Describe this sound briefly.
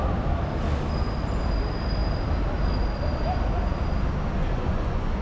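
Busy city street traffic: double-decker buses and cars passing, a steady low rumble throughout, with indistinct voices of passersby mixed in.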